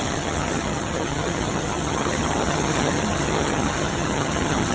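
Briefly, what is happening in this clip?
Ocean waves: a steady wash of water noise that swells and eases slowly.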